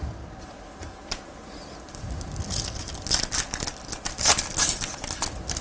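Foil wrapper of a baseball card pack being torn open and crinkled by hand. It is faint at first, then quick, sharp crackly rustles begin about two and a half seconds in.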